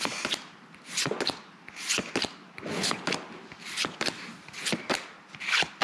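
Pokémon trading cards being slid off a stack one at a time. Each card gives a papery swish and a snap, in pairs about once a second.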